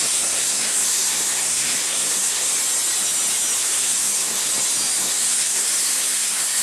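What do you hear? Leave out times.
Hand-held angle grinder grinding a steel frame, a loud steady grinding hiss.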